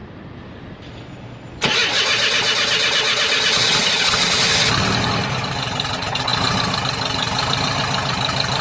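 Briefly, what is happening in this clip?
Air-cooled flat-four engine of a 1978 VW Westfalia bus starting.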